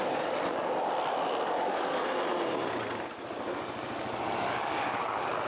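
ATV engine running steadily, dipping briefly a little past halfway and then picking back up.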